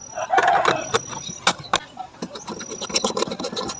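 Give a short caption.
Sharp plastic clicks and handling of small plastic parts as switch cover plates are snapped into place and bulbs are screwed into their lamp receptacles.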